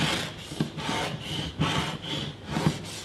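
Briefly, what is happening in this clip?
Knife blade sawing back and forth across a flat-screen TV's screen, scraping in repeated uneven strokes.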